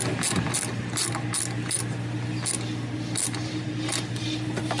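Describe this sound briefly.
Hand socket ratchet clicking as it tightens a worm-drive hose clamp on a coolant hose.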